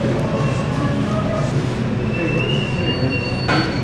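Steady hum and clatter of a sandwich-shop kitchen behind the counter, with a brief high-pitched squeal in the second half and a short clatter near the end.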